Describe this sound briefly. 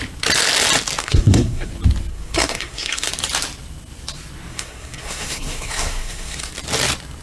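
Trading-card packaging being handled.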